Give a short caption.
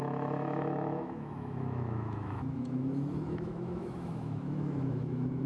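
Subaru WRX STI's turbocharged flat-four engine through an AWE Track Edition exhaust, accelerating hard through the gears in several pulls. The exhaust note climbs in pitch and drops at each shift, with a few abrupt breaks between clips.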